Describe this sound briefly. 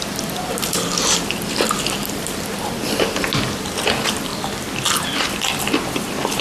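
Close-miked mouth sounds of a person eating rice with chicken and egg curry: steady wet chewing with many short smacks and clicks.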